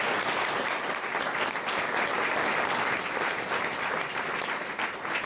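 Audience applauding, many hands clapping together; the clapping eases slightly near the end.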